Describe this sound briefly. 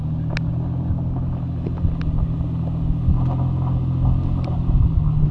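Toyota Tacoma pickup's engine running at low revs as the truck crawls down a rocky dirt trail, its pitch rising and falling a little, with scattered sharp clicks of stones popping and crunching under the tyres.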